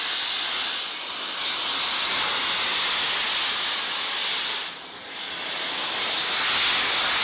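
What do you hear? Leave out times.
Rebuilt Bulleid West Country class steam locomotive 34046 'Braunton' gives one short whistle.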